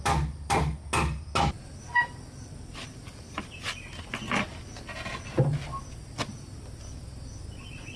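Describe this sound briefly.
A hammer driving nails into wooden wall boards.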